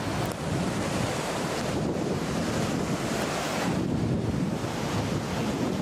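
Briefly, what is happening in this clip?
Storm-surge high tide: rough sea surging and breaking in continuous white noise, with water washing foam over the seawall. Wind is buffeting the microphone.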